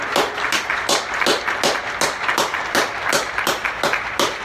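A person clapping hands close by at a steady beat, nearly three claps a second, over the softer, continuous applause of many neighbours clapping.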